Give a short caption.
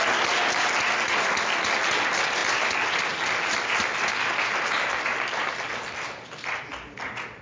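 Audience applauding.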